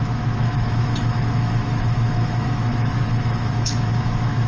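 Steady low hum with a faint thin tone above it, a constant background noise with no speech. A few faint computer-mouse clicks, the clearest near the end.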